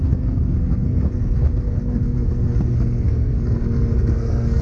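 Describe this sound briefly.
Yamaha inline-three motorcycle engine on a Scorpion full-system exhaust, riding on the road.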